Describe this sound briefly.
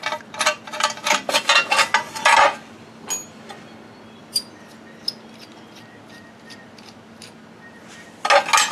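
Ricochet aluminum A-arm guard plate and its steel bolts, nuts and clamps clinking and rattling as they are handled and fitted together by hand. The clinking comes in three bouts.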